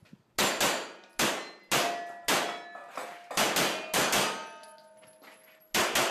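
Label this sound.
pistol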